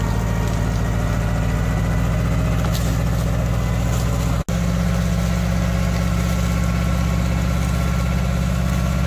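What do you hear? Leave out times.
Small Allis-Chalmers tractor engine running steadily under load while dragging logs.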